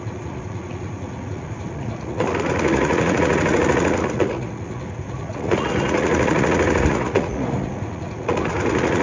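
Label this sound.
sewing machine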